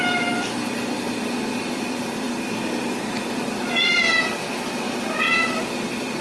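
Ragdoll kitten meowing three times in short high-pitched calls, the second the loudest, over a steady low hum.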